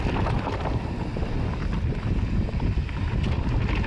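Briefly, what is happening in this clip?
Mountain bike riding a dirt forest trail, heard from a camera on the bike or rider: wind rushes over the microphone, with tyre noise and frequent rattles and knocks as the bike rolls over the bumpy ground.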